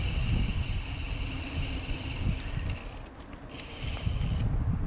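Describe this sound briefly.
Wind buffeting the microphone of a camera on a moving bicycle, a gusting low rumble.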